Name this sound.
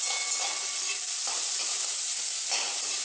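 frying onions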